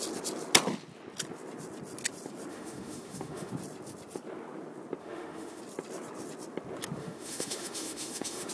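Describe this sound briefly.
Tannerite exploding-target mix (ammonium nitrate granules and aluminium powder) being shaken in its sealed plastic jar to combine the two components and activate it: a continuous gritty rattle and swish.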